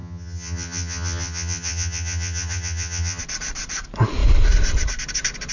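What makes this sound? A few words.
sanding stick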